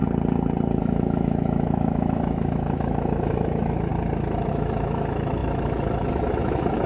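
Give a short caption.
Medical helicopter's engine and rotor running steadily overhead as it comes in to land.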